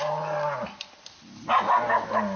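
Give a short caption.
Cattle mooing: two long calls.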